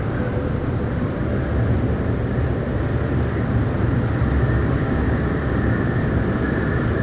Mimet, France - sous le pylone
7 May 2017, ~09:00